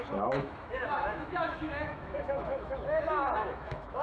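Men's voices talking and calling on a football pitch, with two sharp ball strikes in the first half second.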